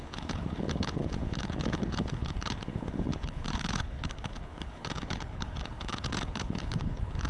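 A bicycle rolling along a paved path, with a dense, irregular crackle and rattle from the moving bike and camera and a low wind rumble on the microphone.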